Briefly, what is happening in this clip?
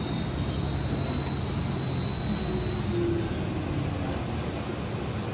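MTA city bus driving, heard from inside the cabin: a steady engine and drivetrain rumble.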